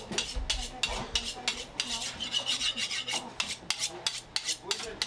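Rhythmic rasping scrapes, about three a second, like a hard edge drawn repeatedly over metal.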